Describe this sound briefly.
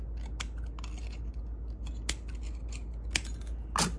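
Small clicks and taps of a thin metal sheet and plastic model parts being handled and bent.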